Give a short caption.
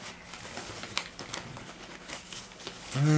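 Crumpled brown packing paper rustling and crinkling as it is pulled out of a cardboard box.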